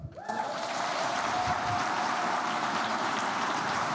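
Audience applause breaking out about half a second in and holding steady, with a long held cheer over it.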